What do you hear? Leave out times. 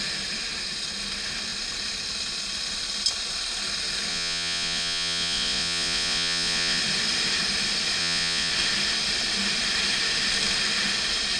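BMW F 650 GS motorcycle riding steadily along a gravel road: the engine runs at an even speed under a constant hiss of wind and tyre noise.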